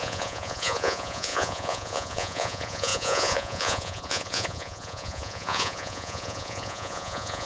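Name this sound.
cooking pot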